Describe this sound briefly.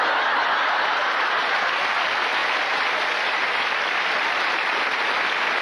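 Large television studio audience applauding, a dense, steady clapping that breaks out suddenly.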